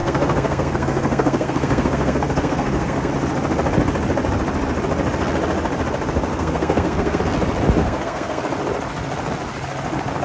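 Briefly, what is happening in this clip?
Robinson R44 helicopter approaching, hovering and setting down, its main rotor beating in a steady rapid chop over the running piston engine.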